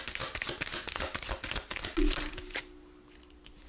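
A tarot deck being shuffled by hand: rapid card-on-card slaps, about five a second, that stop with a soft thump about two seconds in.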